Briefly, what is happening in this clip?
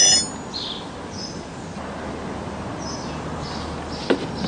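Metal clinks and clicks of a combination spanner on the top nuts of a Toyota Yaris rear shock absorber's piston rod as the nuts are fitted and tightened, coming in short bursts of a few strikes each.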